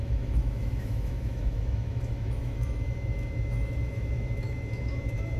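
Steady low rumble of a running passenger train heard from inside the coach, with a faint steady high tone above it and a few light ticks.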